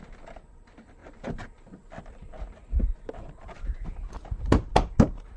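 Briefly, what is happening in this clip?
Irregular knocks and taps as a Maruti Suzuki Alto's plastic door trim panel is struck with a fist and pressed back onto the door, seating the panel's clips.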